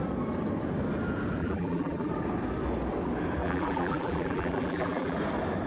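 Amusement-park passenger train running, a loud steady rumble.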